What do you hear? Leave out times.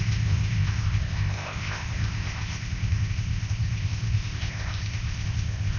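Steady rain falling on wet ground and puddles, an even hiss, with a constant low hum underneath.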